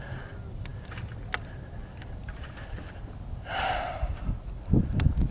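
A man breathing hard, with a sharp breathy exhale about three and a half seconds in, over a low rumble that grows louder and choppier near the end, and scattered small clicks.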